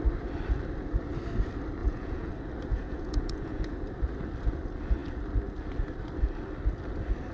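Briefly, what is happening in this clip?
Wind buffeting the rider's camera microphone and bicycle tyres rolling on a paved road as a mountain bike is ridden along at speed.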